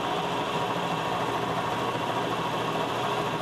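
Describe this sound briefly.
Drill press running steadily, its bit cutting into two clamped steel knife blanks to drill the traction-groove holes along the spine.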